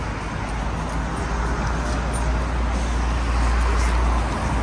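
A motor vehicle passing on the street: a low rumble that swells over about four seconds and then fades, over general traffic noise.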